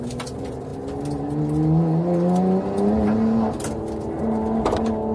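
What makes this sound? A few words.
car engine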